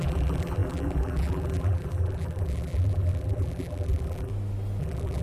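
A steady low hum made of a few fixed tones, unchanged throughout, with no clicks or knocks standing out.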